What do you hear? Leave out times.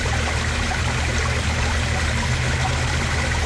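Small rock waterfall splashing steadily into a garden koi pond.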